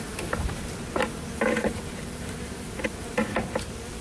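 Honeybees buzzing around an open hive, a steady low hum, with several short wooden knocks and scrapes from hive frames being handled.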